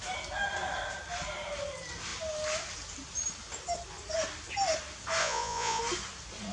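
Newborn puppies squeaking and whining while they nurse: a string of short, high squeaks, several sliding down in pitch.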